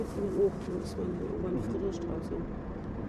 Badstrasse / Koloniestrasse Berlin Wedding
recommendation for a walk along the panke
Berlin, Germany, 26 April 2011